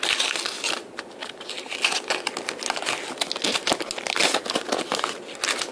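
Plastic sticker-packet wrapper crinkling and tearing as it is opened by hand: a dense, irregular run of sharp crackles and rustles.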